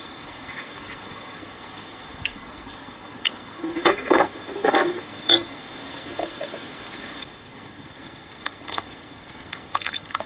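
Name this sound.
kitchenware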